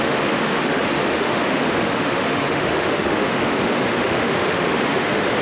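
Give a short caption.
Steady, even outdoor rushing noise, like wind or distant running water, with no distinct events.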